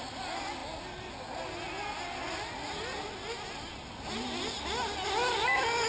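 Several 1/8-scale nitro RC buggy engines whining, their pitch rising and falling over and over as the cars rev and brake through the course. The engines are louder from about four and a half seconds in.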